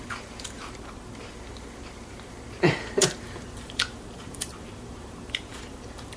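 Chewing and crunching on a sweet potato snack stick: a few scattered crunches, the loudest two close together about three seconds in.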